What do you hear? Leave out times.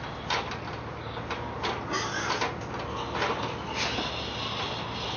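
Pigs crammed inside an aluminium livestock trailer, knocking against its walls and shuffling.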